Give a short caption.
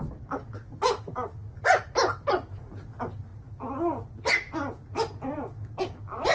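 Small puppy yapping over and over in quick high-pitched barks, with a few whimpers and growls mixed in, as it jumps at its own reflection in a mirror.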